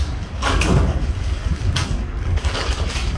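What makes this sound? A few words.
plastic wrapping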